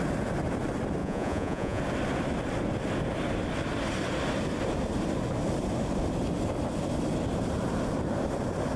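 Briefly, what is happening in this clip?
Steady wind noise buffeting the microphone, a low even rush, with the wash of surf behind it.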